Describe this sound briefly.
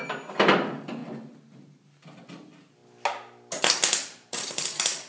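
Steel parts clank and ring as a plate and clamp are set on a line-boring bar.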